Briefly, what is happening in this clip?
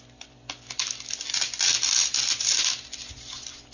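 Kitchen knife shaving the edge of a styrofoam disc: irregular bouts of scraping and crunching of the foam, with short pauses between strokes.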